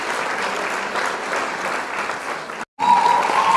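Steady applause that cuts off abruptly about two and a half seconds in. After a brief gap, an outro sting of clear, gliding tones begins.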